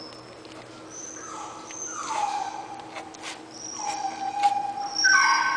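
Young puppies whimpering and squeaking: a few short high-pitched cries that slide down in pitch, the loudest one near the end.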